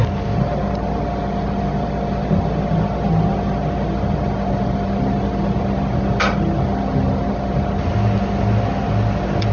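A steady low hum with a faint higher tone above it, and soft low notes that shift underneath. A single brief click comes about six and a half seconds in.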